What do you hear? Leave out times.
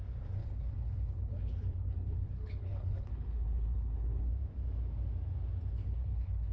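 Offshore sportfishing boat's engine running with a loud, steady low rumble.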